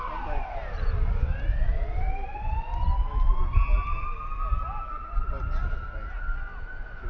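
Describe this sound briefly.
Emergency vehicle siren wailing in the distance.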